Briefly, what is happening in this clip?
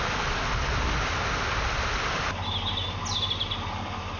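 An electric narrowboat's drive hums steadily as the boat cruises.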